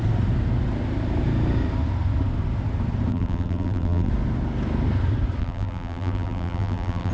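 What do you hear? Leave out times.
Royal Enfield Himalayan 411cc single-cylinder motorcycle engines running at low speed while the bikes ride off slowly, heard close up from one of the bikes.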